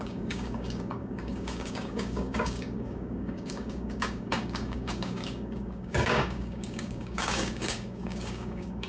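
Scattered light clicks and taps of baking things being handled, with one louder knock about five and a half seconds in, over a faint steady low hum.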